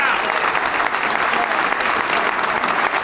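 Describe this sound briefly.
Large audience applauding steadily, with a few voices calling out over the clapping.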